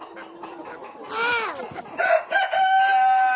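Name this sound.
chicken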